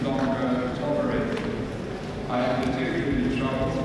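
A man speaking, giving a formal address, with a short pause about two seconds in.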